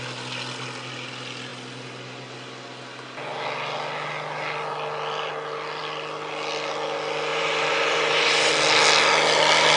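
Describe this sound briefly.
Single-engine propeller airplane flying past low.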